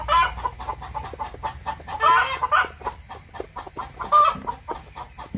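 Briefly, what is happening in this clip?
A flock of chickens clucking over and over while they feed, with many short ticks of beaks pecking pellets from a plastic feeder tray.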